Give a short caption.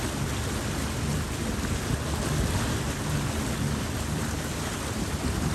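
Motorboat engine running steadily under way, a low hum under the loud, steady rush and hiss of churning wake water and spray.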